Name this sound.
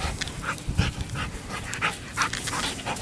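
dog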